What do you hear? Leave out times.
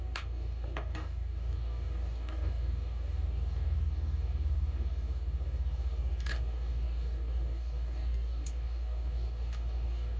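Scattered clicks, taps and scrapes of the Menendez Mag v3.0 pistol magazine's parts as it is assembled: the metal spring and follower pushed into the magazine body.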